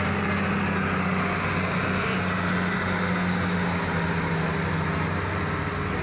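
New Holland tractor's diesel engine working hard under load as it drags a tractor-pulling sled. Its note falls slowly through the pull as the engine is pulled down by the sled.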